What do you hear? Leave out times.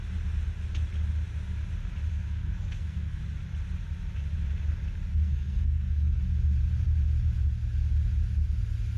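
Aluminium fishing boat under way on its motor: a steady low rumble of engine, wind and water.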